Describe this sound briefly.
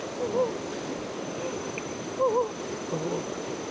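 A bird calling again and again in short, wavering two- and three-note phrases, over a steady hiss and a faint high insect drone.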